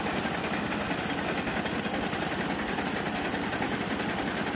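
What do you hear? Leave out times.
Engine-driven branch chipper running steadily.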